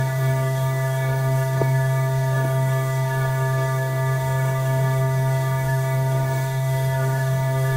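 Steady electrical hum with a stack of fainter higher tones above it and a few faint scattered ticks: background mains hum on an old film soundtrack.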